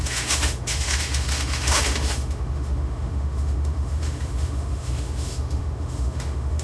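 Paper wrapper of a sterile glove pack rustling and crinkling as it is unfolded, for about two and a half seconds, then quieter faint handling sounds as a sterile glove is pulled on. A steady low hum runs underneath.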